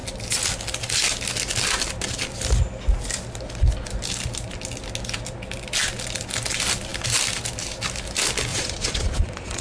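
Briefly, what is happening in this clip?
Foil trading-card pack wrappers crinkling and tearing as packs are opened by hand, in a run of scattered crackles.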